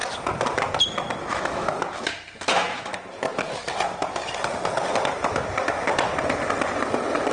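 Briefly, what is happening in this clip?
Skateboard wheels rolling on concrete, with several sharp clacks of the board striking the ground as tricks are popped and landed.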